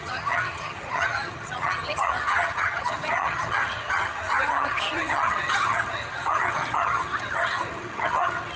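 A dog barking and yipping over and over in short, high barks, roughly two a second, with no pause, the excited barking of a dog at an agility run.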